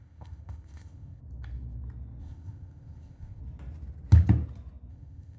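Plastic housing of an electric drill handled and pressed together on a workbench: scattered small clicks and taps, with a loud double knock about four seconds in, over a steady low rumble.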